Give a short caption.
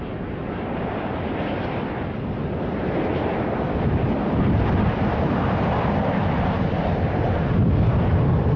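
Arriving KLM Boeing 787-9 jetliner's jet engines and airframe noise.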